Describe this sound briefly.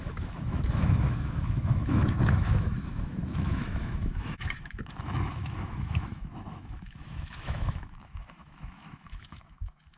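Wind noise buffeting the camera microphone, with scattered knocks and rustles from moving about in a kayak.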